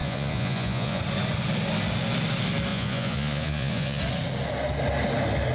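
Turbine engines of a large radio-controlled A-10 Warthog model jet running as it flies past, a steady loud rumble that grows a little louder near the end.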